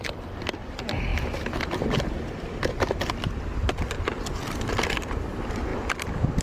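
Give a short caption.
Foil-and-plastic instant coffee sachets crinkling and rustling as they are torn open and emptied into plastic cups, many small crackles throughout, over a steady low rumble of wind on the microphone.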